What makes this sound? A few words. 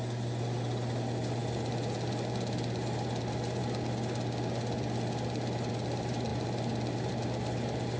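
furnace blower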